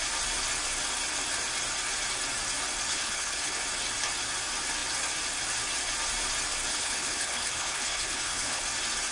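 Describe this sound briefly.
Rain falling steadily: an even, unbroken hiss with no separate drops standing out.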